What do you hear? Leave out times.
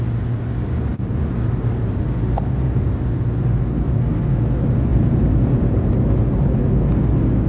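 Automatic car wash tunnel machinery heard from inside the car.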